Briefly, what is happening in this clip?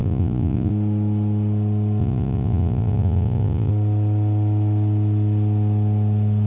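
A seaplane's turboprop engine and propeller droning steadily during the climb, heard inside the cabin: a loud low hum with a stack of higher overtones that slowly swell and fade.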